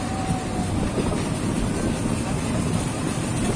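Small roller coaster train running along its steel track: a steady rumble and clatter of the wheels on the rails, heard from a car of the moving train.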